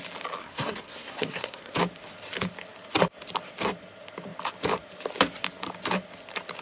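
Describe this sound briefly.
Hands squeezing foam-bead slime, a dense run of small crackles and pops.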